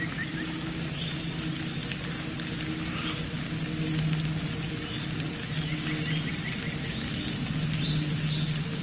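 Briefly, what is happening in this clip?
Woodland ambience: birds chirping with the odd rapid trill, over a steady low hum and a light hiss.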